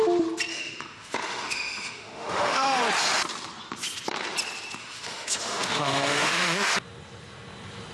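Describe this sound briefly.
Tennis rallies on a hard court: the ball struck by rackets again and again in sharp pops, with bounce sounds. Crowd cheering and applause swell up loudly several times between points, with shouts mixed in.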